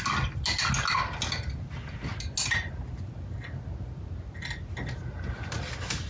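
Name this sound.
paintbrush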